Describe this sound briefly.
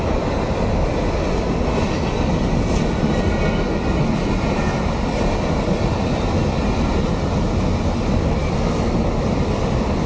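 Kansas City Southern freight train's cars rolling through a grade crossing: a steady, loud rumble of steel wheels on the rails that holds even throughout.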